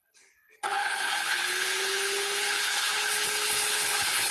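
An angle grinder starting about a second in and cutting into the steel of a front wheel hub, grinding through the welds that fix the CV joint to the drive flange. It is a loud, steady grinding with a humming motor tone that fades out near the end.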